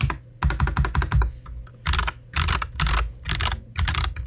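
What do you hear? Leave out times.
Typing on an AWS68 mechanical keyboard fitted with lubed JWK "Lagoon" 67g tactile switches and PBT keycaps in its stock plastic case.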